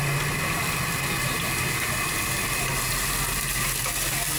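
Minced garlic sizzling gently in a little hot oil in a nonstick frying pan, with a few light taps of wooden chopsticks stirring it.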